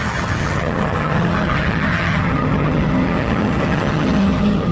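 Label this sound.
car engine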